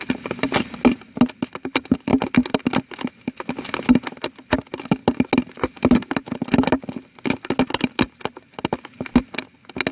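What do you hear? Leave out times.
Water drops falling fast and irregularly onto a water surface, a dense patter of small ticks and splashes.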